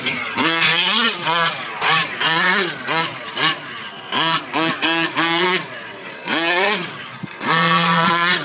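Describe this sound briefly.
The small two-stroke petrol engine of a 1/5-scale gas RC short-course truck being driven hard.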